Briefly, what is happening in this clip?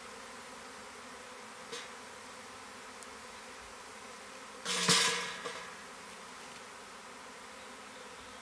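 A swarm of honeybees buzzing steadily around an open hive box.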